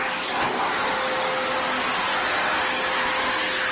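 Canister vacuum cleaner running loudly and steadily, a rushing whoosh with one steady tone through it, as its hose and floor wand are worked along the floor.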